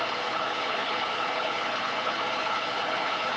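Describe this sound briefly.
Steady mechanical hum and hiss of machinery with a few steady tones in it, even in level, with no distinct clicks or knocks.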